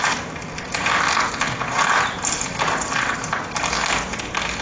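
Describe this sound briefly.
Irregular crunching and crackling, starting faint and growing steadily louder.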